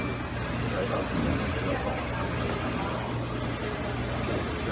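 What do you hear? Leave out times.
Indistinct voices talking, faint, over a steady low hum.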